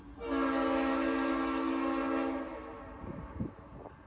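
Norfolk Southern freight locomotive's air horn sounding one long chord of several notes for about two seconds, then fading. It is a really unique horn, almost like a Conrail horn.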